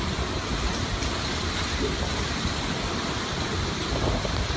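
Hurricane wind and heavy driving rain: a steady, loud rushing noise with wind buffeting the microphone.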